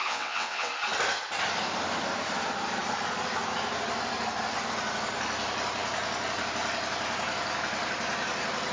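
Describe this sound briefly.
2016 Harley-Davidson Fat Boy S V-twin with Vance & Hines exhaust pipes and a Screamin' Eagle air cleaner being started.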